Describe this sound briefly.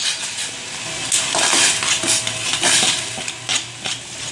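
Water bubbling at a boil in an aluminium pot while ground chili and garlic are scraped in from a bowl with a spoon.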